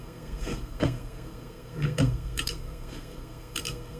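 Light taps and clicks of fingers working an iPhone touchscreen while editing in iMovie: a few separate taps, two of them in quick pairs.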